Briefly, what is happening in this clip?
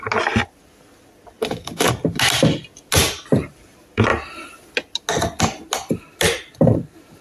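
AA batteries being pressed one by one into the plastic battery holder of a Secureye glass door lock, making a string of irregular clicks and clacks.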